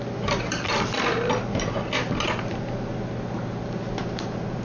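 Small metal hand tools, tweezers among them, picked up and handled against a glass plate and the bench: a run of light clicks, taps and rustles over the first two and a half seconds, then one more sharp click near the end.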